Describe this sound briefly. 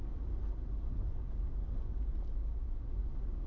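Vehicle driving along a dirt road, heard from inside the cabin: a steady low rumble of engine and tyres, with a few faint ticks.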